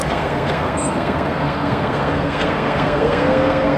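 Diesel-electric locomotives of a CSX freight train, an AC44CW and an SD70MAC, running as the train approaches, growing steadily louder. A steady whine rises and settles near the end.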